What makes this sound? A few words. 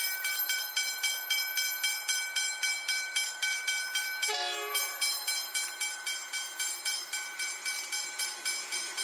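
crossing bell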